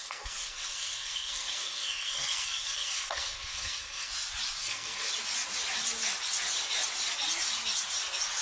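Metal blade scraping and chipping a soft stone block as it is carved into a stove, in repeated rasping strokes, with one sharp knock about three seconds in.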